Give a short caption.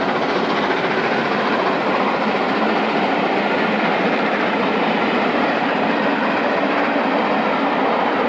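Peppercorn class A1 Pacific steam locomotive Tornado and its train of coaches passing at speed.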